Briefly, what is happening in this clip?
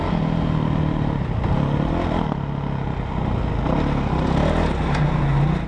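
A dirt bike's engine, heard up close from on the bike, racing around a motocross track: the engine note rises and falls again and again as the throttle opens and closes through the turns and jumps.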